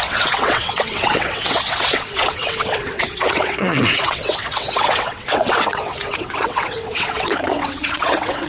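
Feet wading and sloshing through shallow, grassy floodwater, with irregular splashes and drips. A short call falls in pitch about three and a half seconds in.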